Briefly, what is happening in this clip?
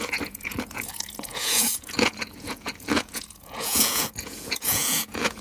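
Close-miked chewing of a mouthful of stir-fried ramen noodles with beef and bok choy.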